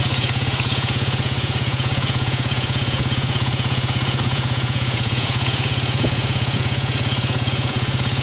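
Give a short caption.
A small engine running steadily at an even, low pitch, with no revving.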